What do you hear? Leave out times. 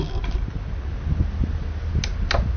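Angle grinder with a thin abrasive disc grinding the cutters of a chainsaw chain on its bar.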